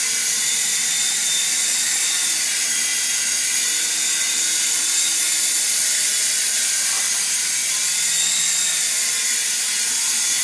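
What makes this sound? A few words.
RC helicopter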